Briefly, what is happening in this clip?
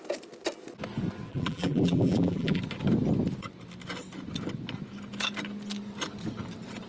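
Spade scraping through soil and a steel pry bar clinking and scraping against a concrete step slab: a string of sharp metallic clicks and scrapes.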